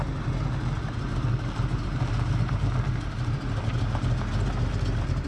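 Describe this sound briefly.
Chrysler Newport Royal's V8 engine idling steadily, with a low, even hum.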